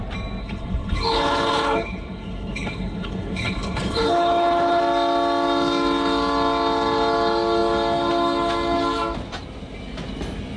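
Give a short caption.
Diesel locomotive horn sounding the grade-crossing signal, long, long, short, long, with the last blast held longest.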